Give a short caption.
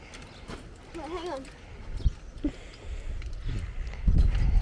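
Child bouncing on a trampoline: dull thumps of the jumping mat.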